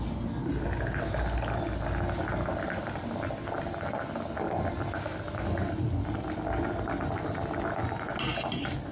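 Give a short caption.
Water at a rolling boil in a stainless steel saucepan with carrot pieces and broccoli stems cooking in it. Sharp metal clinks of a spoon against the pot come several times.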